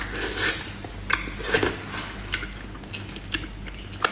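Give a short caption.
Close mouth sounds of eating braised eel.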